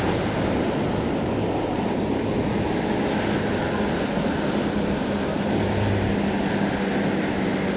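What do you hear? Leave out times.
Ocean surf breaking and washing over a rock ledge, mixed with wind buffeting the microphone: a loud, steady, dense rush.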